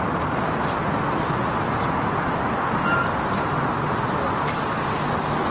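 Steady road traffic noise: an even, continuous hum of distant vehicles with no single car standing out.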